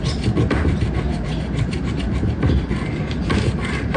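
A coin scraping the coating off a paper scratch-off lottery ticket, in several short strokes.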